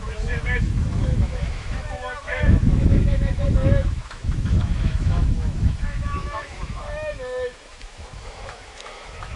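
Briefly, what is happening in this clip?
Distant voices of players and spectators calling and chattering around a baseball field.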